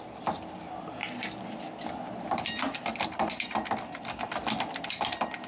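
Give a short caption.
Irregular clicks, taps and light clattering of hand work on the evaporator coil's cabinet and pipework, over a steady hum.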